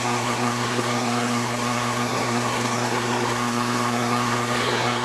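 Steady electrical hum with a constant hiss behind it.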